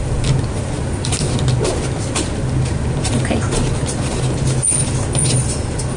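Light plastic clicks and scrapes from a plastic comb-applicator oil bottle being handled, its comb cap worked at the top of the bottle, with the sharpest click about five seconds in. A low steady hum runs underneath.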